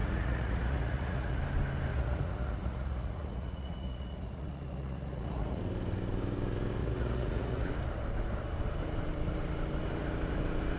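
Royal Enfield Interceptor 650's parallel-twin engine running under way, heard from the rider's position. It eases off about three seconds in, then pulls again with its pitch rising.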